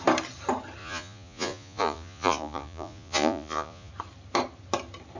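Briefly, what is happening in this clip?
Steel spatula scraping and clacking against a steel kadai as diced turnip is stirred while it fries in ghee.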